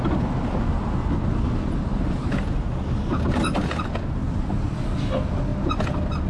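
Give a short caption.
A car on the move: steady engine and road noise, the engine note slowly rising and falling as it speeds up and slows, with scattered sharp clicks and knocks.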